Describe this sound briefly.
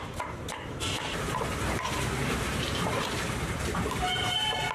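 Cleaver chopping fried chicken pieces on a wooden board.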